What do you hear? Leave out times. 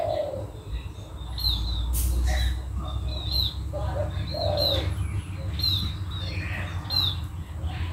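Birds calling: many short, high, falling chirps repeated throughout.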